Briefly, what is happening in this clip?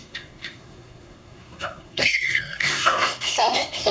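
Baby laughing: a few short, breathy squeals.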